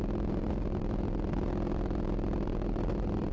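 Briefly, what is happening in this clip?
2003 Harley-Davidson Heritage Softail's V-twin engine running steadily at cruising speed, heard from the saddle together with the rush of wind.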